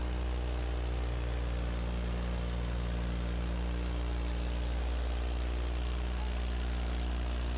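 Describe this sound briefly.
Swaraj 855 FE tractor's three-cylinder diesel engine running steadily under heavy load, hauling two disc harrows through ploughed soil.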